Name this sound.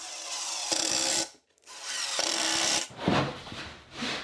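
impact driver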